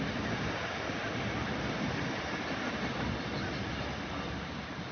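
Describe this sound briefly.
Metrolink passenger train of bi-level coaches rolling past, its wheels and cars rumbling along the track.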